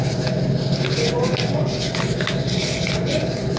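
Folded sheet of paper crinkling in the hands with a few faint, short crackles as its creases are pinched out and bent in, over a steady low room hum.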